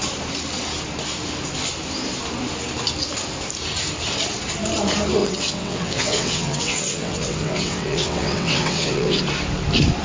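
Low murmur of several people talking quietly, a little louder in the second half, with scattered faint high-pitched chirps.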